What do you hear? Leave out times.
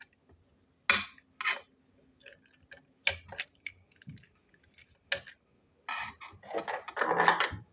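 Hard plastic parts of a toy train engine being handled and pried apart: scattered sharp clicks and knocks.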